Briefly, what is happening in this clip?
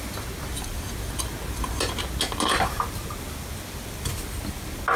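Small metal clicks and taps from handling and fitting a sheet-metal access plate onto a drill press column.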